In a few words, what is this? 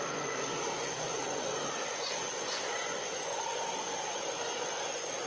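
vehicle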